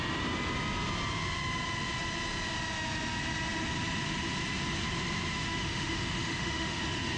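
GEPRC CineLog 35 cinewhoop's brushless motors and ducted 3.5-inch propellers whining steadily at several pitches in flight, picked up by the GoPro mounted on the drone, over a low rush of air.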